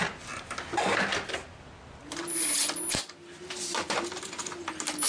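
Plastic clicks as the air intake box is pressed into place, then a cordless power driver runs steadily from about two seconds in, driving in the box's fastener, with a couple of sharp clicks along the way.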